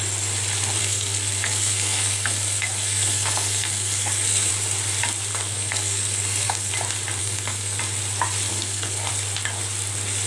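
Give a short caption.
Chopped onions and curry leaves sizzling in hot oil in a nonstick kadai, with a steady high hiss. A slotted wooden spatula keeps stirring them, scraping and tapping the pan in many small, irregular clicks, over a steady low hum.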